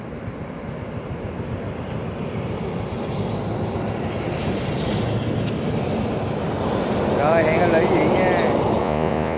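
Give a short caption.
Steady road noise of a vehicle moving along a highway: engine, tyres and rushing air.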